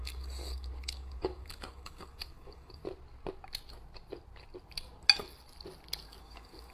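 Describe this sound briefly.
Close-miked eating of thick, saucy Nanchang mixed rice noodles: slurping and chewing.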